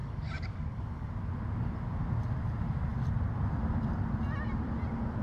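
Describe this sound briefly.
Bird calls over a steady low rumble.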